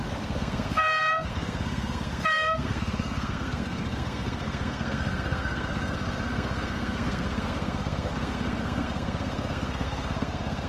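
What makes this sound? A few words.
miniature locomotive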